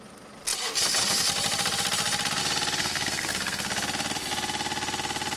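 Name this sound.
siren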